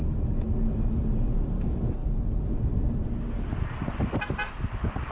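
Car cabin road noise while driving: a steady low rumble of tyres and engine. From about three and a half seconds in, a run of sharp clicks and rattles joins it.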